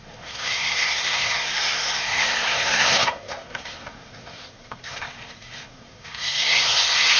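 A freshly sharpened VG10 nakiri kitchen knife slicing through a sheet of paper, an even papery hiss as the edge runs through it, twice: from about half a second in, and again from about six and a half seconds in. The smooth, unbroken cut is the sign of a sharp edge.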